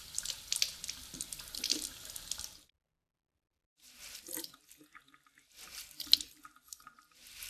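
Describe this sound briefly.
Kitchen tap water running and splashing over a vacuum cleaner brush bar as it is rinsed and rubbed by hand.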